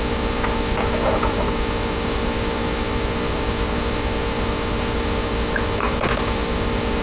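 Steady electrical hum, with a faint rustle about a second in and one sharp clack about six seconds in as a pair of metal scissors is set down on the table.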